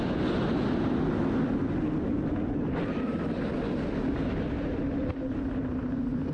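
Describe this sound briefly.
Steel floorless roller coaster train running along its track, a loud steady rumble whose pitch rises and falls as it swoops through the banked turns, with wind buffeting the rider-mounted microphone.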